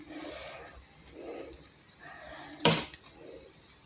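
A metal spoon spreading filling onto bread slices in a frying pan, mostly faint, with one sharp clink of the spoon about three seconds in.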